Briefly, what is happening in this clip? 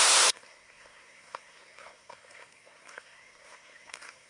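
Footsteps on a dirt forest trail: irregular scuffs and crunches of walking hikers, with a faint steady high-pitched hum and small chirps behind them.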